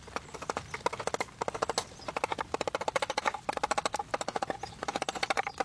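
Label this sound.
carving gouge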